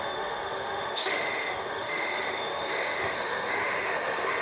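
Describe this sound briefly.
Servonaut sound module in a 1/14 scale RC Volvo FH16 playing a steady diesel truck engine sound through the model's speaker.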